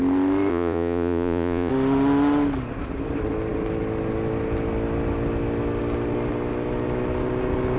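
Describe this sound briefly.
Honda CBR600F's inline four-cylinder engine running through a homemade slip-on muffler, heard close to the exhaust.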